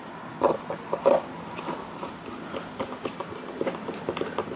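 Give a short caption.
A small screwdriver fitting and turning a tiny screw into the chassis of an N-gauge model locomotive.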